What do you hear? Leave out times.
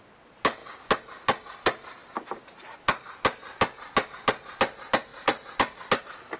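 Hammer blows on a bolt, driving it through a tight press-fit hole.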